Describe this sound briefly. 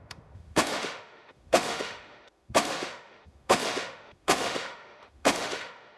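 Short-barrelled AR-15 with a 7-inch 5.56 barrel firing single shots, about nine in all, each a sharp crack with a trailing echo.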